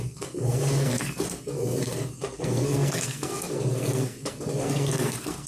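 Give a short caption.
Electrolux LM08 8 kg top-loading washing machine agitating a wet load.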